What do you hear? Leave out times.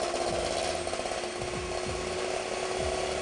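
Electric hand mixer running in a stainless steel bowl, whipping cream.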